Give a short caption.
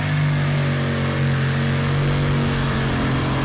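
Modified pulling tractor with four supercharged Hemi V8 engines, all at full throttle under load as it pulls the sled.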